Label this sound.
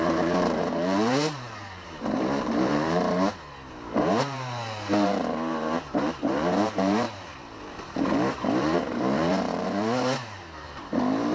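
motorcycle engine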